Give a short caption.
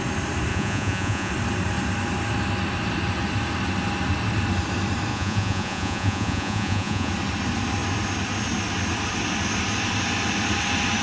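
Boeing 737 jet engines running at taxi power.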